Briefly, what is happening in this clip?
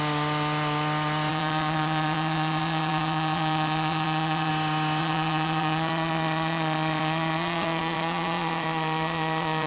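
Chainsaw mounted in a chainsaw mill, running at high speed as it rips lengthwise through a poplar log, cutting a 1.5-inch board. The engine note holds steady for most of the cut.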